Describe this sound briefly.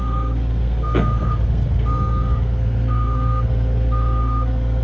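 CAT 305 mini excavator's diesel engine running as it tracks down a trailer's loading ramps, its travel alarm beeping steadily, with a few sharp clanks along the way.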